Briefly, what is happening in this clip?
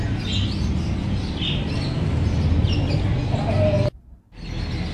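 Small caged finches chirping with short, scattered high calls over a steady low background rumble.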